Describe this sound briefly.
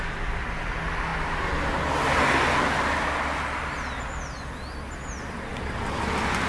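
Cars passing on a road.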